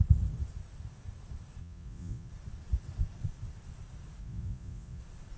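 Soft, dull low thumps and bumps, with two sharper knocks, one at the start and one just before the end.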